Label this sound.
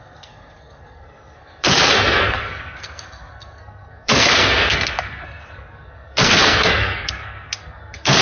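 rifle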